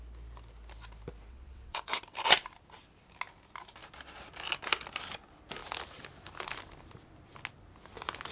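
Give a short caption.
Clear plastic packaging bags crinkling in irregular bursts as they are handled and lifted out of a cardboard box.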